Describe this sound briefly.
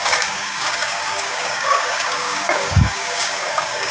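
Angle grinder gear housing and small metal parts handled by hand: scattered light metal clicks and a few dull knocks against the bench.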